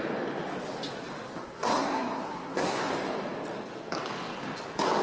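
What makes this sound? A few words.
tennis ball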